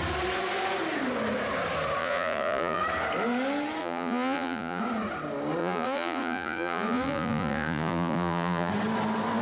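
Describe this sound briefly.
Rally cars driven hard, one after another. First the Audi Sport Quattro S1's turbocharged five-cylinder climbs steeply through the revs and holds high rpm, with two short high chirps.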